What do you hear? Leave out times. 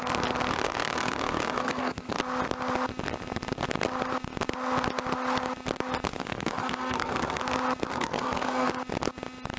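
Robin DR400 light aircraft's piston engine and propeller running at low taxi power, heard from inside the cockpit: a steady drone with a few brief dips.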